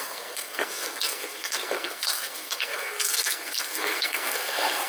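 Irregular faint clicks and ticks, a few a second, with no steady rhythm, over a soft hiss.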